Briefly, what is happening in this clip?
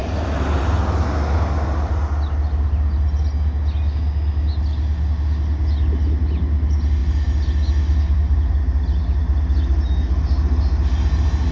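Freight train's two GE ES44AC diesel locomotives approaching, their engines running with a steady low rumble that grows louder as they near.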